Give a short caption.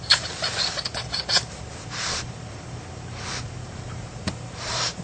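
Pug puppies shifting about on blankets in a cardboard box.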